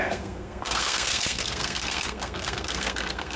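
Parchment paper crinkling and a cane banneton basket rustling against it as a round loaf of proofed bread dough is turned out of the basket onto a parchment-lined baking sheet. There is irregular crackling from about half a second in.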